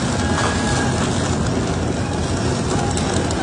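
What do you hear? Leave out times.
Tunnel boring machine's cutterhead grinding through the rock face just before breakthrough, a steady, deep grinding noise with water hoses hissing against the rock.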